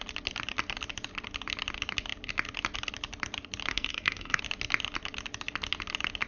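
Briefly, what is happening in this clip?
Continuous typing on a Kira80 tenkeyless custom mechanical keyboard with lubed and filmed Mauve switches in an aluminum plate and GMK keycaps: a dense, fast stream of keystroke clacks.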